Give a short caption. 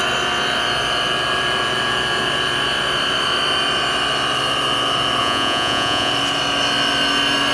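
Taft-Peirce 1TP reciprocating surface grinder running under power, with a steady machine whine and hum.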